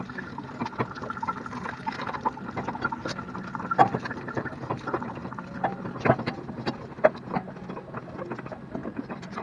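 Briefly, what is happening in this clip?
Irregular clicks, taps and knocks from hands and tools working on a shower valve's metal pipe fittings inside an opened wall.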